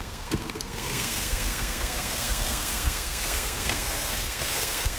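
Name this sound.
dry leaves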